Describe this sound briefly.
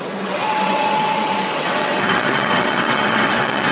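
Slant-bed CNC lathe with a powered tool turret running.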